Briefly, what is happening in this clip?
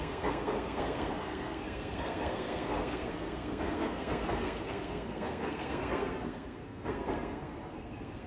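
R142 subway train pulling out of the station.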